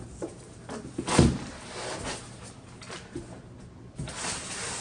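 Things being handled in a cardboard box: crumpled packing paper rustling, with a few knocks, the loudest about one and a half seconds in.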